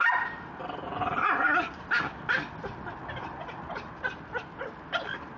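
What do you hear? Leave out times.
Red-lored Amazon parrot mimicking a dog's bark.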